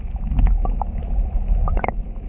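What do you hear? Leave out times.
Muffled rumbling and water sloshing from a GoPro in its waterproof housing held under the sea surface, with scattered knocks against the housing.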